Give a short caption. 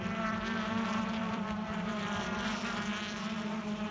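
A pack of BTCC touring cars, each with a 2-litre turbocharged four-cylinder engine, racing past close by, their engine notes overlapping and rising and falling as they come through the corner. A steady low hum runs underneath.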